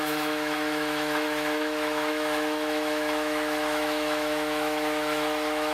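Handheld stick blender running at a steady speed while submerged in a bucket of liquid soap oils: a loud, steady motor whine.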